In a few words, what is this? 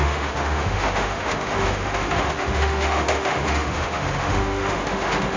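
dove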